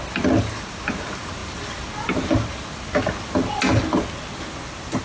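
Wooden spatula stirring pasta in a thick sauce in a frying pan: faint, irregular taps and clicks of wood against the pan, the loudest a little under four seconds in.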